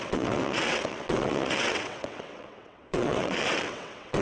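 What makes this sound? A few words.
fireworks cake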